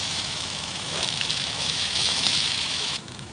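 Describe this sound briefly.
Outdoor campfire scene.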